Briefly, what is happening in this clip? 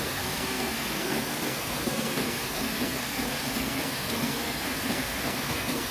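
A small waterfall pouring off a rock overhang as a thin curtain and splashing into a shallow pool.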